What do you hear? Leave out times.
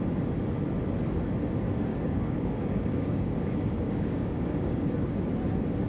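Airbus A320 cabin noise on landing: steady engine and airflow noise with a faint whine.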